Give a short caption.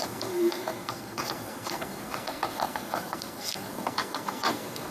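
Plastic back cover of an HP Envy Rove 20 all-in-one being pried off with plastic tools: a run of irregular clicks and snaps as the cover's clips let go one by one.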